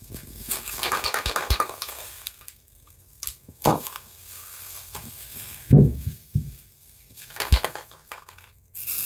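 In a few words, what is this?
spray can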